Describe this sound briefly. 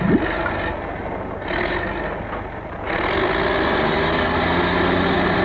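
Crane engine working a clamshell bucket digging a slurry-wall trench.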